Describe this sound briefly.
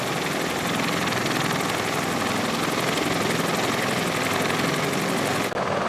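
Heavy-lift CH-53 helicopter running on the ground, its rotor and turbine noise dense and steady, changing abruptly in level and tone several times.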